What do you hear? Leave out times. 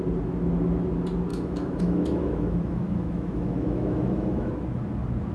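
A low, steady rumble.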